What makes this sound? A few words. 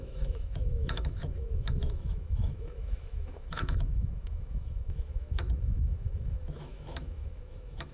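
clicks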